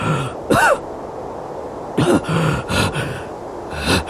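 A wounded man's ragged gasps and groans: about five short, strained breaths with voice in them, one rising and falling sharply about a second in.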